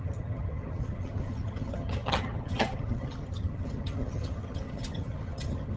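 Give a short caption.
Close-up eating sounds: chewing and small wet mouth and food noises with a few sharp clicks, over a steady low hum.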